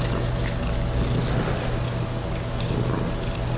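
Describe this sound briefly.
Domestic cat purring steadily and softly while being stroked, with a few faint ticks over the purr.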